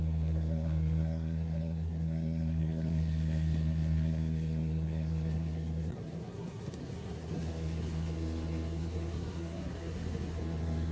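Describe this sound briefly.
Kubota DC-93 combine harvester's diesel engine running steadily as the machine cuts and threshes rice.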